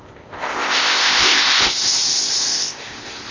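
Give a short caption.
Very heavy rain pouring onto garden leaves, an even steady hiss.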